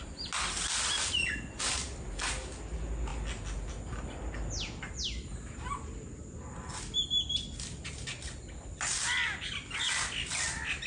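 Common myna calling in bursts of harsh, rasping notes mixed with whistles, including a couple of falling whistles about four and a half seconds in; the busiest run of calls comes near the end.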